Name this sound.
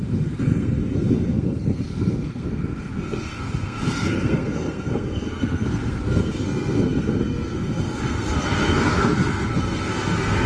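jet engine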